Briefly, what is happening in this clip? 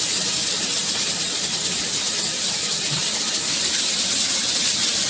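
Steady, even hiss with no distinct events, strongest in the high treble.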